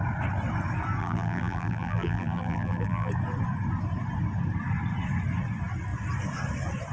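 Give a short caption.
Steady low rumble of harbour motor launches running past on the water, with people talking indistinctly in the background.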